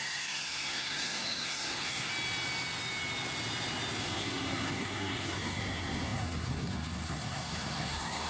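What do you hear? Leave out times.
Boeing 727's rear-mounted Pratt & Whitney JT8D turbofans running as the jet taxis and turns at the runway end.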